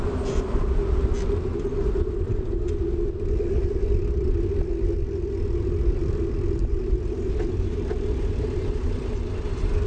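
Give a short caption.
Bicycle rolling along an asphalt cycle path: steady low rumble of wind on the microphone and tyre noise, with a constant hum.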